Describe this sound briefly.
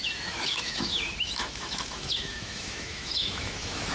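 Birds chirping and calling in short, quick rising and falling notes over a steady outdoor background hiss, with a few faint clicks.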